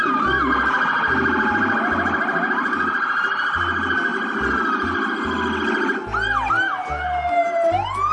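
Police car sirens sounding, more than one at once: quick repeated yelping chirps and a rapid up-and-down warble, then a slow wail that falls for about two seconds and rises again near the end.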